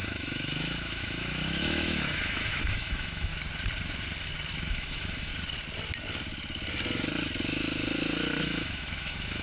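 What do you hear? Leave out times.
Enduro dirt bike engine revving up and dropping back again and again while ridden hard over rough ground, with scattered knocks and clatter from the bike.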